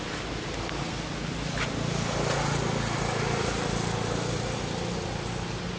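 A motor vehicle's engine hum that swells for a few seconds and then eases off, over a steady outdoor hiss, with two faint clicks in the first two seconds.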